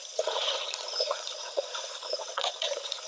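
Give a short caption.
Liquid foliar fertilizer being scooped from a plastic drum and poured through a cloth strainer into a plastic knapsack sprayer tank: faint trickling and splashing, with scattered small knocks of the plastic dipper. The straining keeps residue out of the sprayer nozzle.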